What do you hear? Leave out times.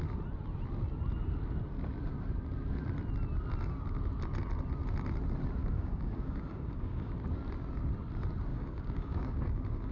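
Steady wind rumble on the microphone of a bicycle being ridden at speed, with faint wavering whistling tones above it.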